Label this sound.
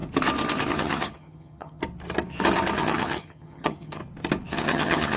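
impact wrench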